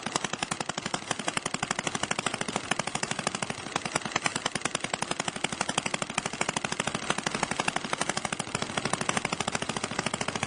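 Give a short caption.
Scale model of an Ishijima slow-speed stationary farm engine running, giving a rapid, even train of sharp beats.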